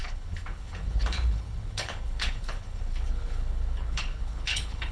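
Spanner clicking on a bicycle's rear axle nut as it is loosened to let the wheel slide back for chain tensioning: a series of short, sharp metallic clicks at uneven intervals.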